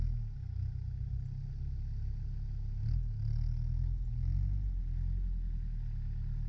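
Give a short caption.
Off-road 4x4 engines working in deep snow.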